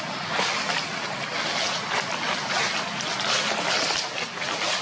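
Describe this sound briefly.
Steady outdoor background noise, an even hiss-like haze, broken by many short crackles and rustles.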